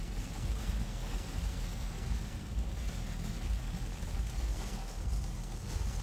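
Heavy rain drumming on a car's windshield and body, heard from inside the cabin while driving, over a steady low road rumble.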